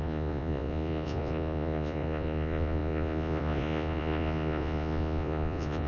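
DG class English Electric diesel-electric locomotive running steadily as it hauls a passenger train, a continuous engine rumble.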